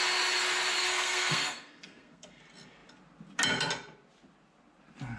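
Battery-powered grease gun's motor running steadily for about two and a half seconds while pumping grease into a snowmobile suspension grease fitting, then stopping. A short clatter follows about three seconds in.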